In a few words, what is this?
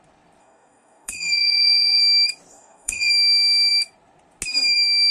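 buzzer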